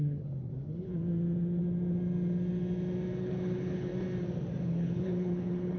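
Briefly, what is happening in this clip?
Rally side-by-side's engine held at high steady revs, its pitch stepping up and down a few times.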